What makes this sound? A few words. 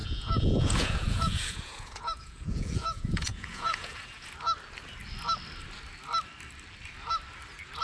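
goose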